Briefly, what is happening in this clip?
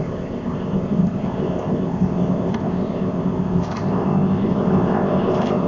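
Jet engines of an Airbus A321 airliner on final approach: a steady low hum and rumble that grows louder as the aircraft comes closer.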